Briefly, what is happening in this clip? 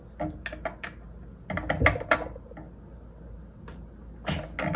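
Scattered metal clicks and knocks of a hand tool and suspension parts as the screws of a reinforcement support are tightened under a Ninebot Max scooter's rear suspension.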